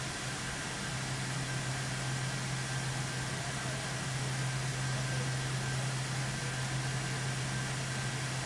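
Steady machine noise: a low hum over an even hiss, with a faint high whine.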